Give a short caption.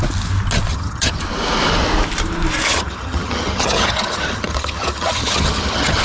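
Steel shovel digging and scraping into soft soil, about half a dozen sharp scrapes and knocks at uneven intervals over a rustling background.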